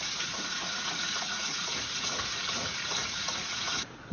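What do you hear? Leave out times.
A kitchen faucet's pull-down sprayer runs water over cubed radish in a mesh strainer in a stainless steel sink, rinsing the salted radish. The water runs in two long stretches with a brief break between them.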